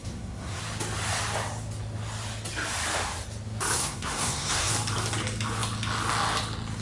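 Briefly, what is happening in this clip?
Spray mop pushed back and forth over a wood floor: repeated swishing, creaking strokes of the pad, with short hissing sprays of cleaning solution, over a steady low hum.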